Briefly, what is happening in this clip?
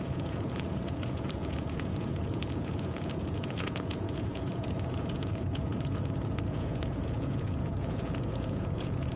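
Steady rain, with many individual drops ticking sharply against a hard surface.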